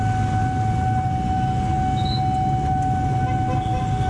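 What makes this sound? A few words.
level crossing alarm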